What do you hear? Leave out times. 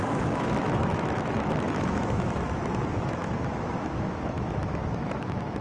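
Wind tunnel airflow at up to 70 mph rushing over the microphone: a loud, dense wind noise with buffeting.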